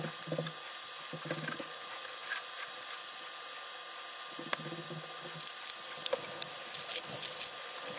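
Hard plastic shell halves of a toy duck being handled and fitted together: short low rubbing sounds early and around the middle, then a dense run of clicks and crackling scrapes between about six and a half and seven and a half seconds in, the loudest part.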